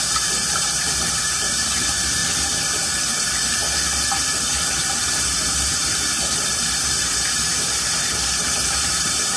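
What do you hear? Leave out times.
Bathroom sink tap running, a steady rush of water into the basin.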